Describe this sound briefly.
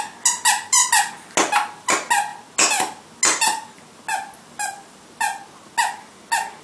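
A plush squeaky toy squeaking again and again as a dog bites and chews it. A few scattered squeaks come first.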